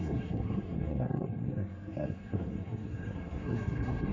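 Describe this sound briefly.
Freight train led by EMD SD40-2 and SD60 two-stroke diesel locomotives approaching from a distance, heard as a steady low rumble.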